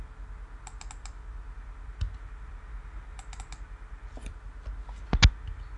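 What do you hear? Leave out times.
Computer mouse and keyboard clicks, scattered and irregular, while working in CAD software.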